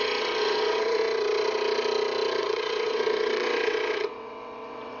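Bench grinder running while a steel turning gouge held in a sharpening jig is ground against the wheel: a steady grinding noise over the motor's hum. A little over four seconds in the gouge comes off the wheel and the grinder keeps spinning, quieter.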